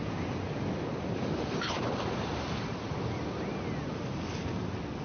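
Sea waves washing against a rocky shore, with wind buffeting the microphone; a louder surge of surf comes about one and a half seconds in.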